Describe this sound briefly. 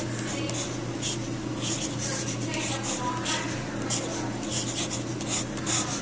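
Pencil writing numbers on notebook paper: a run of short, irregular scratching strokes.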